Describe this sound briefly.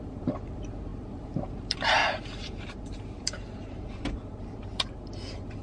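Drinking from a plastic water bottle inside a car, over a steady low hum.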